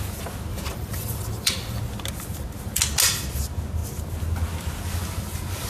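Sharp metallic clicks of hand tools, a socket extension and a spanner knocking on metal while parts are refitted in the engine bay: one click, then about a second later three quick clicks, the last the loudest. A faint low hum lies underneath.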